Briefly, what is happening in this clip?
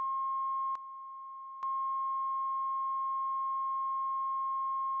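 Steady 1 kHz line-up test tone played with colour bars at the head of a videotape, used to set audio levels. One unbroken sine tone.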